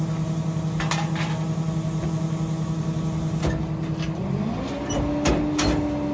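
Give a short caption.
Freightliner rear-loader garbage truck's engine running steadily.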